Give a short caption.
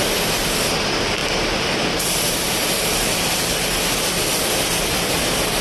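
Gravity-feed air spray gun laying down the colour coat on a car bumper: a steady hiss of compressed air and atomised paint.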